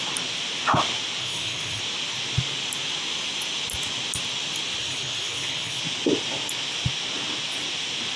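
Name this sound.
keyboard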